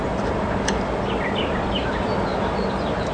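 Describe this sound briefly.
Steady outdoor background noise with small birds chirping faintly, and a few light clicks as PEX fittings and pinch clamps are handled on the pipe.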